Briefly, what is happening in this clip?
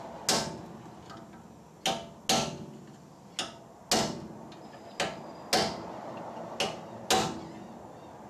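Hand hammer striking metal on the front axle assembly to loosen the rusty right CV shaft.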